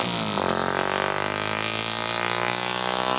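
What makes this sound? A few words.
motorcycle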